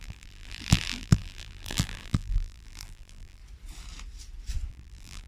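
Short-handled metal digging trowel scraping and cutting into forest soil and leaf litter, with a few sharp clicks of the blade between about a half and two and a half seconds in.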